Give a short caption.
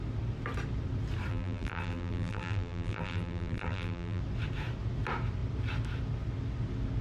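Kitchen knife cutting tomatoes on a wooden cutting board.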